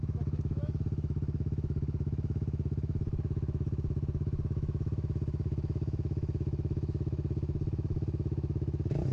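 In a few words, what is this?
pit bike engine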